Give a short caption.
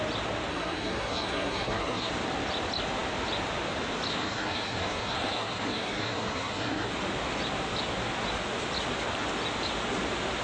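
Steady outdoor background hiss by a river, with faint, short high chirps from birds scattered through it.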